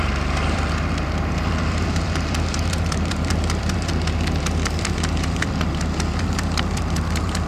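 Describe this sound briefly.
John Deere 4640's turbocharged six-cylinder diesel running while pulling a Kuhn Knight manure spreader.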